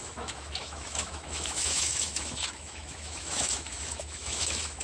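Steps rustling and crackling through dry leaf litter and twigs, with swells of rustling about two seconds in and again near four seconds. A small brook trickles underneath.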